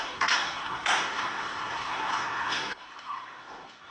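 Classroom clatter: a few sharp knocks of small objects on wooden school desks, about half a second and a second in, over a low background rustle; the sound cuts off suddenly about three seconds in.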